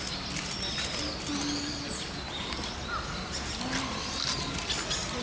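Wild birds calling in short high chirps, with a dove cooing low a couple of times, over a steady low background rumble.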